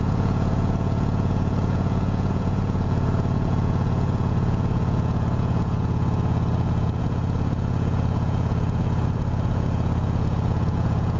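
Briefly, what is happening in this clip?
Motorcycle engine running steadily at an even cruising speed, a loud, constant low drone with no change in pitch.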